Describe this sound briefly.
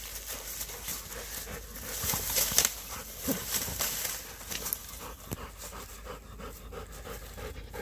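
A Plott hound worrying a groundhog in dry leaves and brush: a continual rustling and crackling of leaves and twigs, with the dog's panting.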